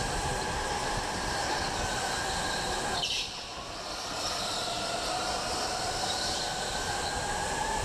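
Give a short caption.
Electric go-kart heard from onboard: the drive motor's whine rises and falls with speed over wind and tyre noise.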